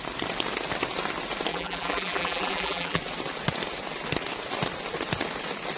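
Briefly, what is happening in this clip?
Steady rain falling, a dense hiss thick with the sharp ticks of individual drops.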